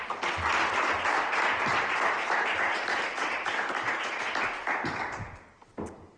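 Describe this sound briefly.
Audience applauding.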